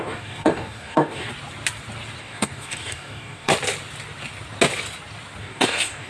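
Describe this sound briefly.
Machete chopping through a fresh banana trunk.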